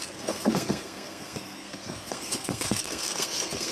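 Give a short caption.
Plastic wrapping and cardboard fan packaging being handled: irregular rustling and crinkling with a few sharp knocks.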